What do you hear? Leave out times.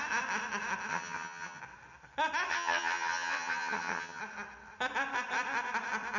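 A woman's high, quavering ghostly cackle, the kuntilanak laugh of Indonesian horror, in six long bursts that each start loud and fade away.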